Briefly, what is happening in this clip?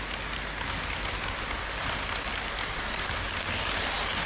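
Wheels of a passing HO scale freight train (container flat cars and tank cars) rolling over KATO Unitrack, a dense fast clicking and rattling.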